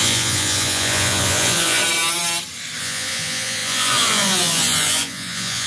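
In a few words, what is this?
angle grinder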